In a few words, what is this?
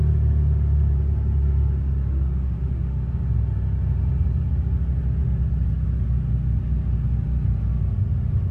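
vehicle engine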